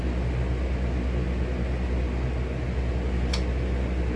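Steady low electrical hum with a light hiss from running equipment in a small room, with one light click about three and a half seconds in.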